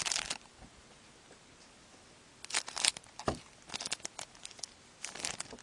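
The wrapper of a 2011-12 Score hockey card pack being torn open and crinkled by hand, in four short bursts of crackling: one at the start, then three more from about three seconds in.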